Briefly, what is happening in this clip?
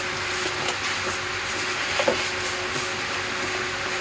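Pages of a wallpaper sample book being handled and turned, giving scattered sharp crackles and taps over a steady hiss and faint hum.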